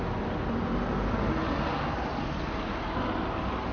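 Steady city traffic noise: cars running along a busy multi-lane road.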